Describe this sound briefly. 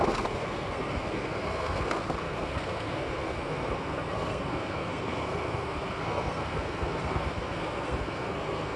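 Steady rush of shallow water flowing over a sloped concrete spillway.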